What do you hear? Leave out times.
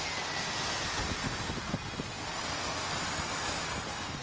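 2010 Chevrolet Silverado 2500HD's Vortec 6.0L V8 gasoline engine running, heard from the open engine bay.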